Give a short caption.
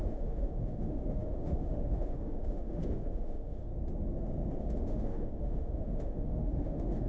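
Steady low rumble inside a Solaris Urbino 18 articulated city bus in service, heard from the driver's cab, with faint light rattles now and then.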